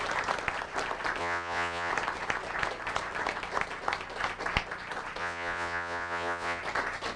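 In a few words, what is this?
applause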